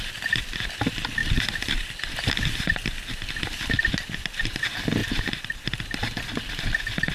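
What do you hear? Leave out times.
Mountain bike riding fast down a dirt trail covered in dry leaves: steady tyre noise over the ground with frequent knocks and rattles from the bike over bumps.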